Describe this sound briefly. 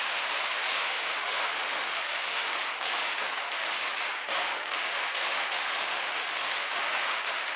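A long string of red Chinese firecrackers going off nonstop, the bangs so rapid they blur into one loud, dense crackling rattle.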